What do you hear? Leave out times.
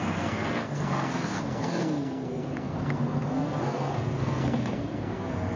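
Several super saloon speedway cars racing on a dirt track, their engines revving continuously, with the engine notes rising and falling again and again as cars pass close by.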